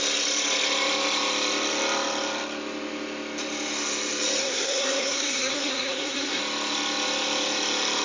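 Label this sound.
wood lathe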